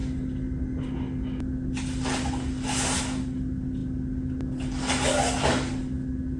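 A taekwondo practitioner's movements through a form: his dobok uniform swishes and his bare feet brush the foam mat in a short rush of noise with each of three moves. A steady low hum sounds underneath.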